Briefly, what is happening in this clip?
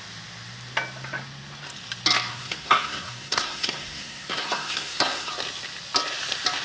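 Chopped crab pieces stir-fried with curry paste in a wok: steady sizzling, with a metal spatula repeatedly scraping and clacking against the wok and the shells.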